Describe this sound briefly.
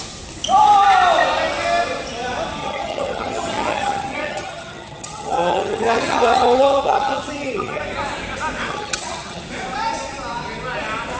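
Badminton rally in a large hall.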